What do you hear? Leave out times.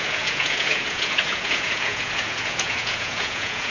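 Hailstorm pelting down with rain: a steady dense patter, studded with many sharp ticks of hailstones striking the balcony, railings and ground.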